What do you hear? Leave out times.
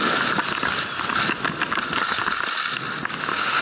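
Skis hissing and scraping over groomed, hard-packed snow on a fast downhill run, with wind rushing over the camera microphone and many small crackles from the ski edges.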